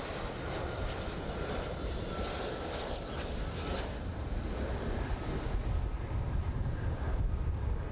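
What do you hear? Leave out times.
Boeing 757 airliner on landing approach.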